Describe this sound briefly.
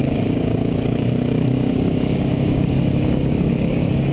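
Yamaha WR450F supermoto's single-cylinder four-stroke engine running under way, heard close up from the bike, its pitch rising and falling with the throttle.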